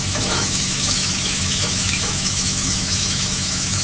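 Sliced onions sizzling steadily in hot oil in a frying pan while a spatula stirs them, early in frying while they are still pale.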